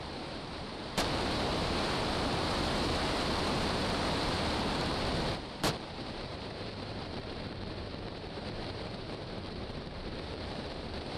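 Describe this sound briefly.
Wind buffeting the microphone of a camera mounted outside a moving BMW drift car, over the car's running noise.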